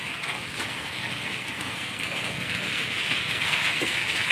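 Steady rain falling, an even hiss that grows a little louder near the end.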